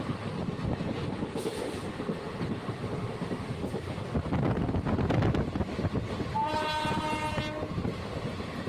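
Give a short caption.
Moving train heard from an open coach doorway: steady rumbling and clattering of wheels on the rails.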